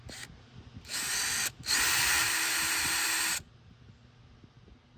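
Cordless drill/driver backing out a T15 screw from the inner fender liner. There is a short blip, then a run of about half a second, a brief pause, and a longer steady run of nearly two seconds before it stops.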